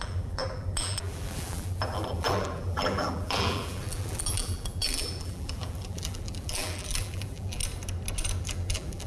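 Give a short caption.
Stainless steel clinks, knocks and rattles as powder is tipped in and the cover clamps and fittings of the 5-litre Cyclomix high-shear mixer are handled.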